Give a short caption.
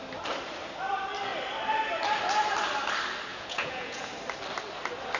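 Hockey players slapping hands in a post-game high-five line.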